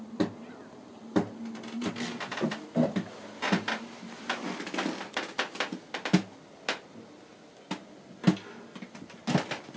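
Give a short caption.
Scattered knocks, clicks and rustles of someone moving through a small cabin while handling a camera.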